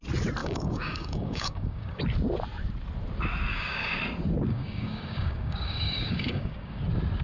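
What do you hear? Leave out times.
Wind buffeting the microphone, a steady low rumble.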